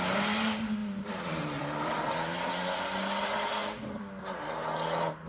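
Honda Civic Type R FK8's turbocharged four-cylinder running through an Fi Exhaust catless downpipe and valved cat-back, pulling hard as the car drives away: the note climbs, drops at an upshift about a second in, then holds under load. About five seconds in it cuts back sharply as the throttle closes, and the lower note fades with distance.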